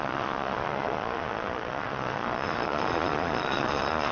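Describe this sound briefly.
Electric street trams running on city track.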